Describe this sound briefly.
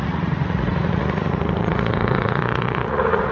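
Diesel engines of DAF and Scania tractor units pulling away and passing one after another.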